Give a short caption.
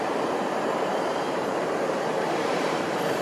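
Steady rushing noise of vehicles, even in level with no distinct clicks or tones.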